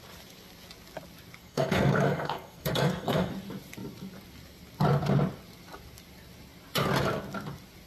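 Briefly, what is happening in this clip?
A spoon stirring and scraping a ground meat mixture in a skillet, in four short bursts of scraping against the pan, with a faint sizzle of the simmering food in between.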